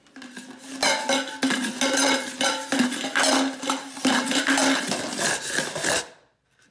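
Dice rattling and clacking in a can worked over a hard tile floor for a dice-stack trick: a dense run of clicks with a steady hum underneath, cutting off abruptly about five and a half seconds in.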